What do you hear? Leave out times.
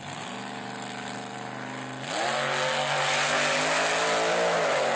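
A Ford Ranger drag truck's supercharged small-block Chevy V8 (8-71 blower) revving and running hard at full throttle down the drag strip.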